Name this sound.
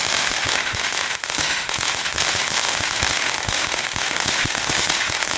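firework fountain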